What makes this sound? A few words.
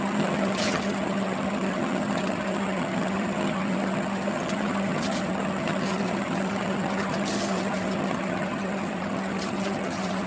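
machine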